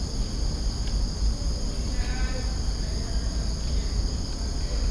十八尖山, Hsinchu City - Early in the park
Early in the park, Insects sound, sound of the plane, Binaural recordings, Sony PCM D100+ Soundman OKM II